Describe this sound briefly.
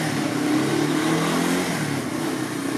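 Quad bike (ATV) engine revving and accelerating while being ridden, its pitch rising and falling.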